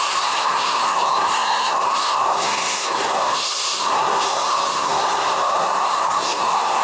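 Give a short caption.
Vacuum cleaner running with a steady whine and hiss as its hose nozzle sucks old coffee grounds out of a grinder's open burr chamber, with occasional clicks as bits of debris or the nozzle knock against the metal.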